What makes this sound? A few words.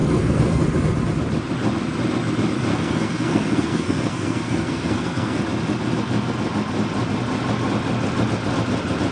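V8 engine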